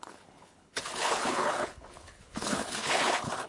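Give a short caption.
Shovels scraping into loose earth and tossing it aside, uncovering an underground pit oven.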